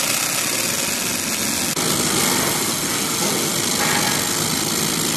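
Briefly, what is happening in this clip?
Laser engraving machine running steadily while engraving acrylic: an even mechanical whir and hiss.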